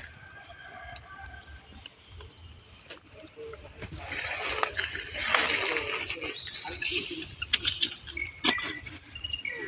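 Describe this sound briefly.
Steady high-pitched insect drone, with scattered small clicks and rustles from macaques picking at food and moving on stone and dry leaves.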